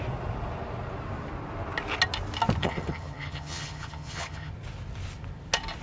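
Sports gear being handled and pulled out of a car's rear hatch: a few short clicks and knocks, clustered about one and a half to two and a half seconds in and again near the end, with soft rustling over a low steady hum.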